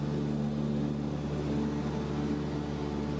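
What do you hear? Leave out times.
The Cessna 172R's four-cylinder Lycoming engine and propeller droning steadily in flight, heard from inside the cabin.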